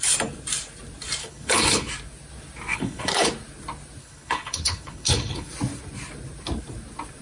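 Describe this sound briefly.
Light, irregular clicks and knocks of a knitting machine's cast-on comb and hanging weights being hooked onto the fabric.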